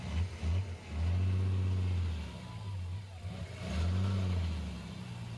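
Off-road vehicle's engine revving in bursts: three quick throttle blips, then two longer surges, dropping back toward idle between them and settling to a steady run near the end.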